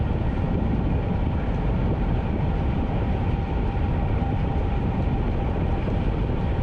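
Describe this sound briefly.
Steady rushing wind on a GoPro microphone from a bicycle ridden at racing speed, with a steady hum underneath.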